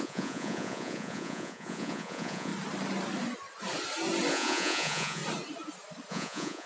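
Razor blade scraping as it is pushed along between the layers of a used LCD polarizer film, in two long strokes with a short break between them; the second stroke is louder.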